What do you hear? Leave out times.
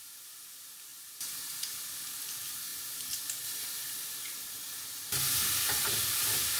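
Chopped tomatoes and onions sizzling in a hot frying pan, a steady hiss.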